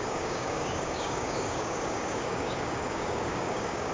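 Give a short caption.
Distant steady roar of the H3 rocket's LE-9 hydrogen-oxygen main engine firing on the test stand, with a few faint bird chirps over it.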